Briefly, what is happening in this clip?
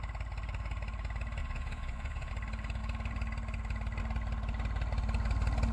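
A farm tractor's diesel engine runs steadily while the tractor pulls a tined row cultivator between cotton rows.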